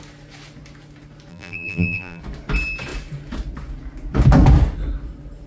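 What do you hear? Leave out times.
Handling sounds from a potted plant in a plastic sleeve being turned in the hands: small clicks and a few short high squeaks.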